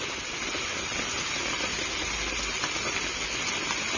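Tomato purée sizzling in hot oil and spice paste in a kadai, a steady hiss with a few faint ticks.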